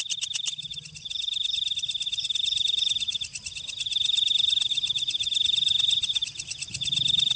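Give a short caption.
Green leaf katydid (walang kecek, a night-singing bush cricket) singing.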